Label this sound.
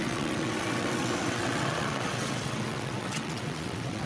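background noise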